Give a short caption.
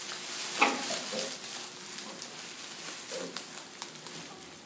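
Three-day-old American Guinea Hog piglets rustling about in straw bedding, with a few short squeaks and grunts.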